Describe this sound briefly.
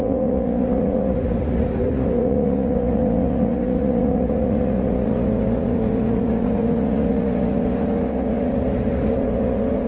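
Motorcycle engine running at a steady cruising speed under wind rush.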